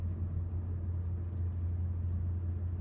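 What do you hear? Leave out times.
Car cabin noise while driving: a steady low engine and tyre drone with road noise.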